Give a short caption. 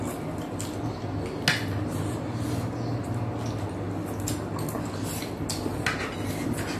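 Mukbang eating sounds: chewing on crispy deep-fried pork knuckle eaten by hand, with light clinks of cutlery and plates.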